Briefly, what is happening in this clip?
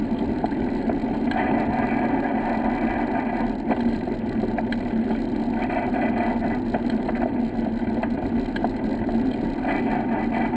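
A steady rolling rumble from a slow ride along a brick-paved path, with scattered clicks and rattles.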